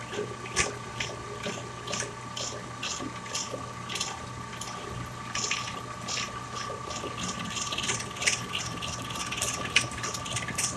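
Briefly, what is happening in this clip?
A handheld electric power tool runs with a steady whine while its bit cuts a channel into a wooden airgun stock, giving a fast, irregular crackle of clicks as chips are torn out.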